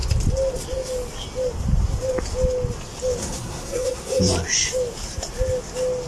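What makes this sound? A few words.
animal call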